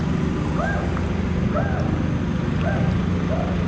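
Red-shouldered hawk calling in a series, a short call that rises and falls in pitch about once a second, over a steady low hum of traffic.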